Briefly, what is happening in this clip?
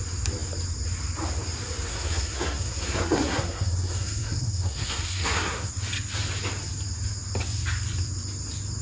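Steady high insect chorus.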